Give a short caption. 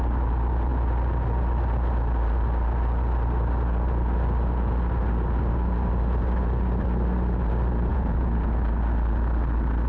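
Middleweight superbike racing motorcycle engine running loud and steady.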